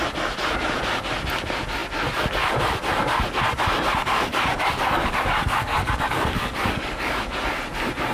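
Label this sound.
applicator pad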